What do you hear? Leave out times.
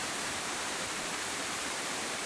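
Waterfall pouring over a rock face: a steady, unbroken rush of falling water, mostly hiss with little bass.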